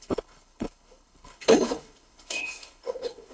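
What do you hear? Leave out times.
Handling noise from oiling a small stationary steam engine's steam pipe through a plastic tube.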